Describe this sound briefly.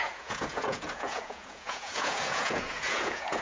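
Handling noises inside a tractor cab.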